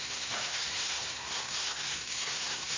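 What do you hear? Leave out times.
Thin plastic food gloves crinkling and rustling as gloved hands squeeze and shape a ball of cooked rice, with many small crackles throughout.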